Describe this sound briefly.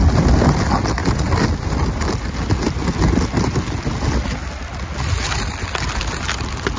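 Footsteps crunching through fresh snow, with wind buffeting the microphone: a steady rushing noise and low rumble, broken by many small irregular crackles.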